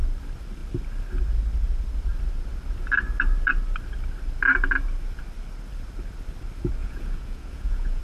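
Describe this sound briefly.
Wind buffeting a camera at a sailboat's masthead, a steady low rumble.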